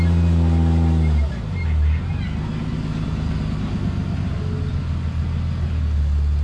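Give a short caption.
Jeep rock crawler's engine running at low revs under load as it climbs a rock ledge, its pitch dropping sharply and picking back up several times as the throttle is eased off and fed again.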